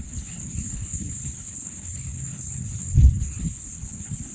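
Crickets singing a steady, high-pitched trill, with an irregular low rumble underneath and a single thump about three seconds in.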